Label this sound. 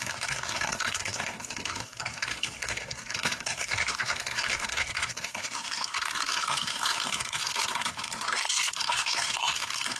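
meat grinder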